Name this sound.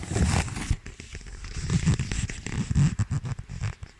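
handling noise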